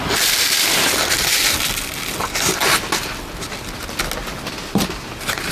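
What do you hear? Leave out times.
Manual hand coffee grinder and ground coffee being handled over a paper filter: irregular clicks, taps and crackling rustles.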